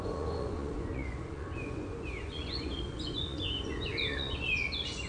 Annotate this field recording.
An einem Rapsfeld an einem milden Frühlingsspätnachmittag. Der Klang von Bienen in den Rapsblüten, das Zwitschern von Vögeln und ein Flugzeugüberflug. At a canola field on a mild late spring afternoon. The sound of bees inside the canola blossoms, the tweet of birds and a plane crossing the sky. Projekt - Stadtklang//: Hörorte - topographic field recordings and social ambiences